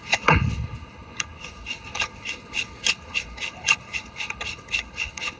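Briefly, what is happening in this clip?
Screwdriver turning a small screw into a GM12F carburettor's metal body.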